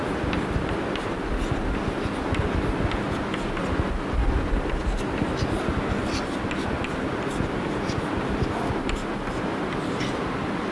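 Chalk writing on a chalkboard: a scattered run of faint, short ticks and scratches as strokes are drawn, over a steady room hiss.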